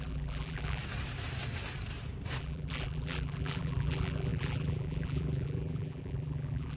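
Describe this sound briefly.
Thin plastic carrier bag crinkling and rustling in short bursts as cups are packed into it, over the steady low hum of a vehicle engine or road traffic.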